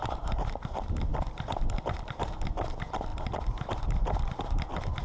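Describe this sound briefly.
Quick, regular footsteps in snow as a person hurries across a snow-covered frozen lake.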